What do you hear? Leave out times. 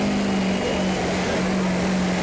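Diesel pickup truck engine running hard at high, nearly steady revs while dragging a weighted pulling sled.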